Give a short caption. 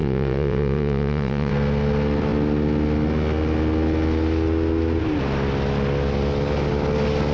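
Lexmoto Viper 125 motorcycle engine under way, its pitch rising slowly.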